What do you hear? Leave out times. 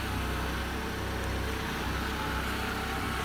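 Mitsubishi Lancer's engine idling steadily, a low even hum.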